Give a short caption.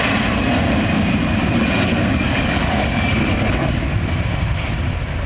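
Airbus A320-214's two CFM56 turbofan engines at takeoff thrust during the takeoff roll.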